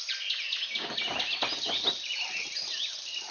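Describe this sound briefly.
Small birds chirping and twittering busily, many short overlapping calls.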